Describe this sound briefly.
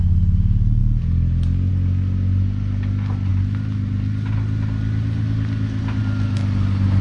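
Toyota 80 Series LandCruiser engine running as the vehicle drives.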